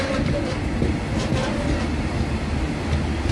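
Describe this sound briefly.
Rovos Rail passenger coaches rolling past, their wheels rumbling and clicking over the rails in a steady run of knocks.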